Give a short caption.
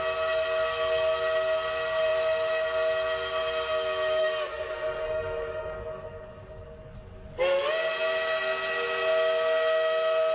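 Chime steam whistle of a Cass Scenic Railroad Shay geared steam locomotive, No. 4, blowing a series of long blasts with a few short toots between them. Each blast opens with a slight upward slur into a chord of several tones, over the hiss of escaping steam.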